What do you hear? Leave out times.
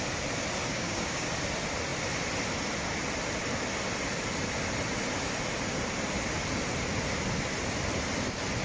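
Muddy floodwater rushing and churning through a river channel in full spate: a steady, loud rush of turbulent water that does not let up.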